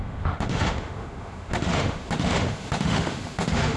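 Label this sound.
fireworks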